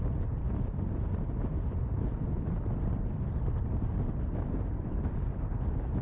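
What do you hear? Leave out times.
Steady low rumble of wind on the microphone and road noise from a vehicle driving along a highway.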